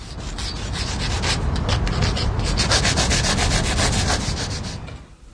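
Rapid back-and-forth scraping strokes of something rubbed hard on a rough surface, fading in at the start and fading out just before the end.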